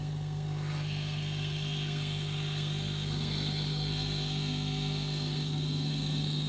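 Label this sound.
hot air blower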